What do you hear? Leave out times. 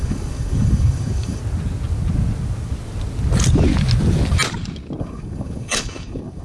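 Wind rumbling on the microphone outdoors.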